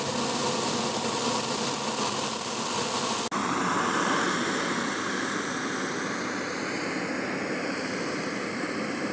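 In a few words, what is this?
jet turbine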